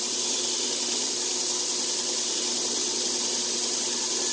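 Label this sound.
belt grinder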